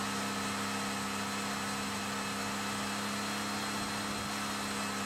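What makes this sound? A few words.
car engine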